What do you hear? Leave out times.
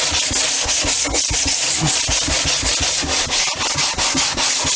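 Hand sanding of a SIG Kougar model airplane's balsa fuselage with a sanding block.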